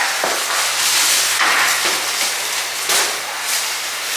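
A few sharp knocks or thumps, about one every second and a half, over a faint steady hum.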